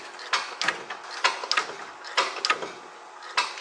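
Irregular light mechanical clicks and ticks, about two or three a second, as a hydraulic disc brake is worked and the caliper squeezes on the brake disc, with the lines freshly bled.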